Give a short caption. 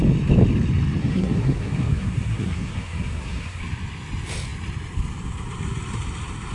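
Kubota DC-105X combine harvester running while it cuts rice, heard under an uneven wind rumble on the microphone.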